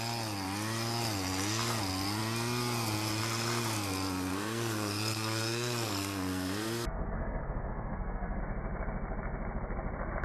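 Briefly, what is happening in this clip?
Petrol brush cutter running.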